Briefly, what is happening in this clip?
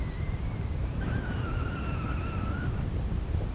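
Wind rushing over a paraglider pilot's action camera in flight: a steady, heavy low buffeting. Thin, wavering whistles come and go over it.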